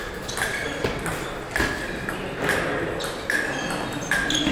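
Table tennis rally: the celluloid-type ball clicking sharply off the rubber bats and pinging as it bounces on the Donic table, a hit or bounce every half second to a second.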